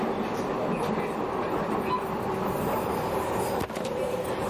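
Docklands Light Railway train running steadily on elevated track, heard from inside the car: continuous wheel-on-rail and motor noise. Just under four seconds in, a single sharp thump as another DLR train passes close by on the adjacent track.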